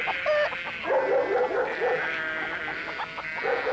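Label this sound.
animal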